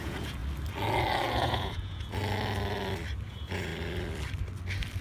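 Four-month-old Pitbull/American Staffordshire Terrier puppy growling as it bites and tugs on a leash strap, in long rough stretches broken by short pauses.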